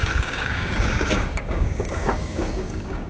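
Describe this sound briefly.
Wind rumbling on the microphone, with a few short sharp clicks as test leads and tools are handled.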